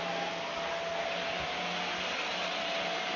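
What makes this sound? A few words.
vacuum cleaner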